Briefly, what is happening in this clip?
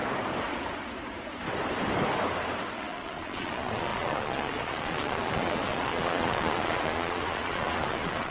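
Small waves breaking and washing up on a sandy shore.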